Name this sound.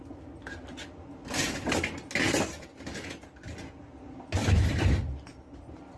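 dishes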